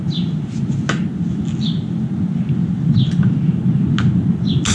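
Scissors snipping plastic measurement strips flush on a Rhino-Rack roof-rack crossbar leg: a few sharp clicks, one loud snip about four and a half seconds in. Short high chirps repeat about once a second over a steady low hum.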